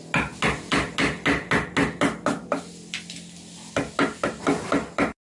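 A wood chisel being struck with a hammer, cutting the shallow recess for a door latch plate into the edge of a wooden door: a steady run of about ten sharp taps, about four a second, a short pause, then six more that cut off suddenly a little after five seconds in.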